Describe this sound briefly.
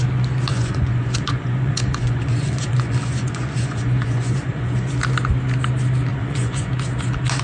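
Screwdriver turning the cord-clamp screws of a plastic electrical plug.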